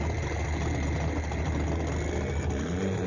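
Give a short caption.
Turbocharged Hyundai four-cylinder (4G63-type) engine in a Foxbody Mustang drag car, idling at the starting line.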